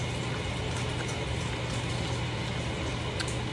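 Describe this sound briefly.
Steady indoor background hum and hiss.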